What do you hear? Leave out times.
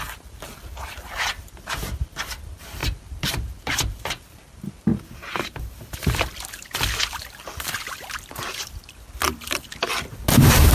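Snow being brushed and scraped off an aluminum boat's cabin roof and windows by hand, in short irregular soft strokes.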